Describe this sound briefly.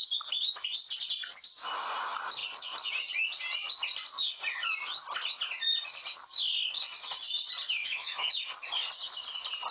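Male common linnet singing: a long, unbroken run of fast, varied twittering and trilled phrases, high-pitched.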